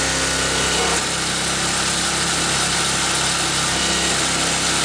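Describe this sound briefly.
MTD two-stage snowblower's Tecumseh single-cylinder engine running steadily under load while it clears heavy wet snow and throws it from the chute.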